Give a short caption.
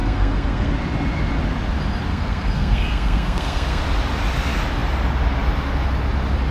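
City road traffic.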